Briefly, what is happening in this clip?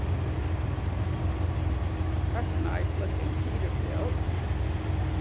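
Semi truck's diesel engine idling steadily.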